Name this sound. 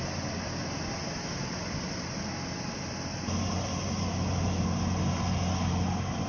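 combine harvester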